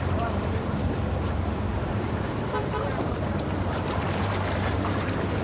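An engine idling steadily with a low, even hum, while people talk faintly in the background.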